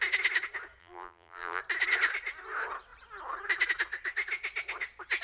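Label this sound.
frog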